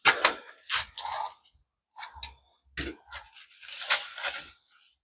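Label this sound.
handling noise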